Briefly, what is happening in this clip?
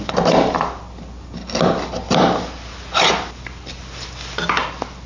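Steel chisel chopping and paring into a small wooden block to elongate a drilled hole.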